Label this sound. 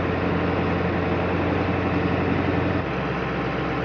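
diesel truck engine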